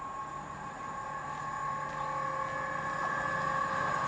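Class 70 diesel-electric freight locomotive (GE PowerHaul V16) approaching under power: a steady engine drone with several steady high tones over it, growing louder as it nears. A few sharp clicks come in near the end.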